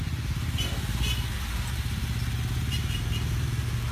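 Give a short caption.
Road traffic heard from inside a moving car: a steady low engine drone, swelling and easing a little, with motorcycle engines nearby.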